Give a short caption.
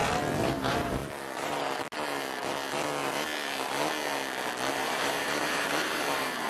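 Two-stroke motorcycle engines with racing exhausts revving hard, the pitch rising and falling over and over.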